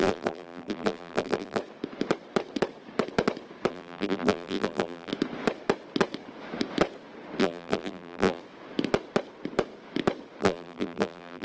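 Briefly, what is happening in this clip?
A 1,000-gram 'Mayhem' finale fireworks cake (56 shots) firing a rapid barrage.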